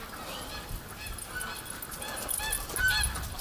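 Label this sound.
goose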